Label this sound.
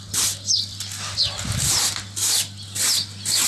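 scraping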